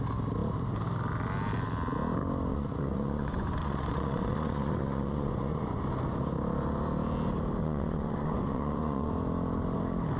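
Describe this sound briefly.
Dirt bike engine running under way with heavy wind rush on the microphone, other motorcycles running alongside.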